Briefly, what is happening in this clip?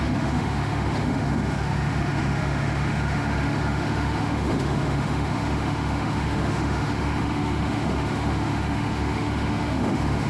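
Tractor's diesel engine running steadily with an even low pulsing beat, driving a Dasmesh paddy thresher whose drum hums along with it.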